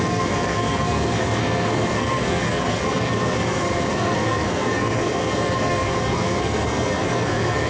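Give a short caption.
A hydraulic metal-chip briquetting press running, a steady mechanical hum from its power unit.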